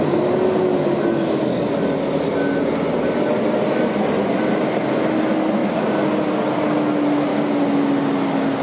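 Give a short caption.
Freightliner M2-112 box truck's diesel engine pulling away and shifting, its pitch rising and falling.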